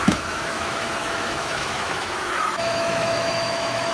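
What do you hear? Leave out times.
Xiaomi Deerma DX700 stick vacuum cleaner.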